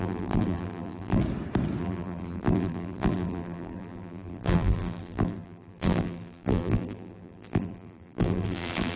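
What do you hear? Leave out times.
Fireworks going off.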